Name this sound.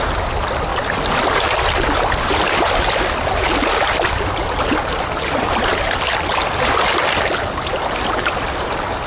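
water splashing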